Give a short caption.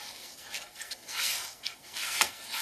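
Paper strips and cardstock being handled on a cutting mat.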